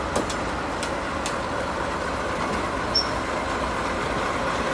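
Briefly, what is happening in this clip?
Diesel locomotives hauling a loaded ballast train passing close by, engines running steadily with a low drone and occasional clicks from the wheels and running gear.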